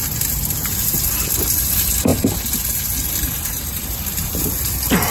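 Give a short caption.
Wagyu ribeye steak sizzling faintly over a charcoal fire, a steady hiss.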